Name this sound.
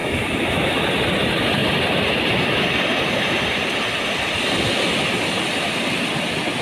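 ocean surf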